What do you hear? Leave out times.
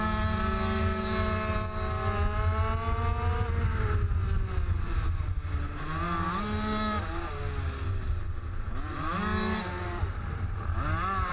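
Minimotard's small single-cylinder engine heard onboard, revving up hard out of each corner and dropping back off the throttle going into the next, over and over. A steady wind rumble on the microphone runs underneath.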